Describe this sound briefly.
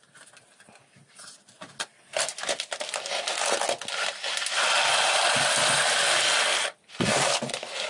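Dried popcorn kernels poured from a crinkling plastic bag through a paper funnel into a wet leather costrel, making a steady rattling hiss in two long pours. Scattered clicks and knocks follow as the filling is packed down with a wooden stick.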